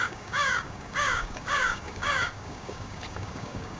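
A crow cawing in a quick, even series of short, harsh caws, about two a second, five of them, stopping about halfway through.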